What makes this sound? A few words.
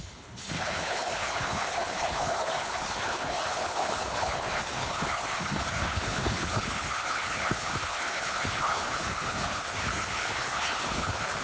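plasma cutter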